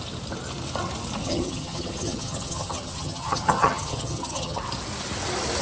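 Breaded chicken fillets deep-frying in hot oil: a steady bubbling sizzle that grows louder about five or five and a half seconds in as another fillet goes into the oil. A couple of sharp clicks about three and a half seconds in.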